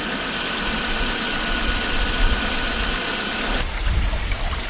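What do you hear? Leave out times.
Wind gusting on the microphone.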